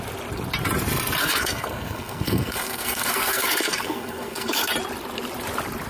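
Creek water running over a gravel streambed, with wind on the microphone and a few short, louder rushes of noise.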